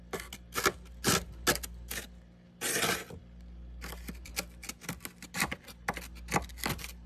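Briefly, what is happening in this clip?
Frost inside a freezer being scratched and scraped by hand with long fingernails: rough, irregular scraping strokes in quick clusters with short pauses. Under them runs a steady low hum.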